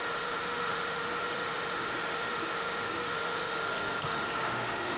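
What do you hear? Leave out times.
A drilling machine running steadily while a small bit drills a through hole in a jointer casting, a machine sound of several held tones.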